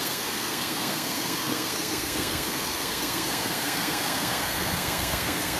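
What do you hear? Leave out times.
Steady rushing of a waterfall and its stream.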